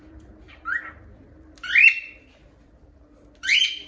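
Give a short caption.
A cockatiel calling over and over.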